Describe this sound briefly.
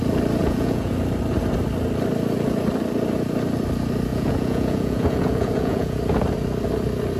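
Husqvarna motorcycle engine running at road speed, with wind rushing over the microphone.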